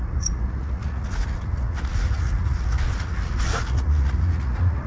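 Steel hollow punches clicking lightly against each other as they are handled in a fabric punch-set pouch, with a few short ticks near the start, over a steady low rumble.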